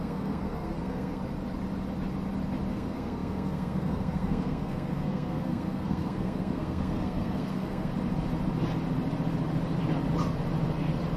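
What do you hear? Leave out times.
KiHa 32 diesel railcar pulling away from a station.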